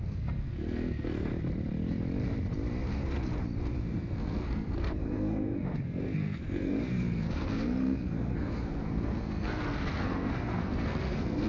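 Motocross bike engine running under load on a dirt track, its pitch rising and falling again and again as the throttle opens and closes, heard from a microphone on the bike.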